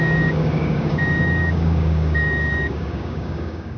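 Truck engine running low and steady while a reversing alarm beeps three times, each beep about half a second long.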